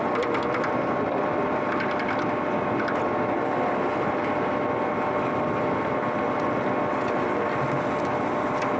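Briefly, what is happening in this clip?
Ratchet straps being cranked down on a load of pipes.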